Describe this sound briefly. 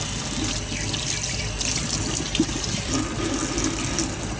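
Kitchen tap running steadily, its stream splashing through a stainless-steel mesh sieve and onto a herring fillet being rinsed in it, draining into a stainless-steel sink.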